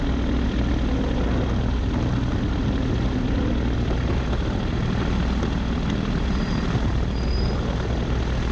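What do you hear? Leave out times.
Weight-shift trike's engine and pusher propeller running steadily at low power while the trike taxis on the runway, a constant low drone with a wash of noise over it.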